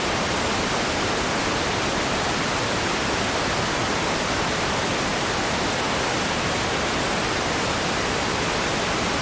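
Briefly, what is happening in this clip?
Loud, steady static hiss from an FPV headset's analog video receiver. It is the sign of a lost or absent video signal, with the receiver picking up only noise.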